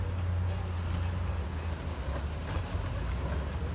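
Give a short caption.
Heavy diesel engines of a dump truck and a crawler bulldozer running steadily.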